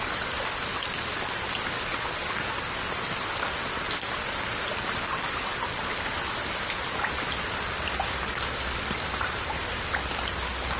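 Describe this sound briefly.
Steady rain falling on Korean onggi earthenware crocks: an even hiss dotted with many separate drop ticks.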